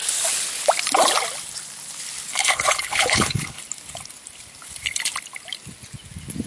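Water sloshing and splashing in three short, irregular bouts: about half a second in, around two and a half seconds in, and near the end.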